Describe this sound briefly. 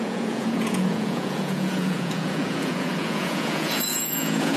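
A motor vehicle engine running steadily.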